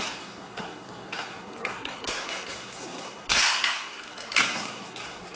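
Paper sleeve and plastic wrap on a cardboard box rustling and ripping as they are cut and torn off, in a series of short rips with the loudest tear about three seconds in and another sharp one a second later.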